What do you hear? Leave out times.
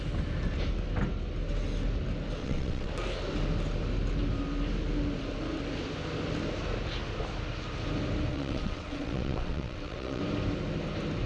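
Heavy goods lorry running, a steady low engine and road rumble, with a few brief clicks.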